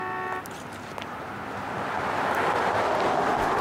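A car approaching along the street, its tyre and engine noise swelling over about three seconds. A brief steady tone sounds right at the start.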